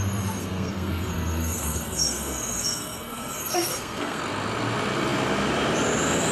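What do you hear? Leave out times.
Diesel engine of a Labrie Automizer automated side-loader garbage truck running and revving, with a high whine that wavers up and down at times.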